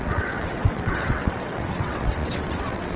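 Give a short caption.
Heavy metal chain dog leash jangling and clinking as it swings and bunches in the hand.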